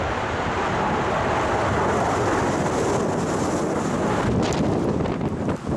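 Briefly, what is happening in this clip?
Boeing 777's GE90 engines at takeoff thrust: a loud jet rush that builds as the aircraft rolls away.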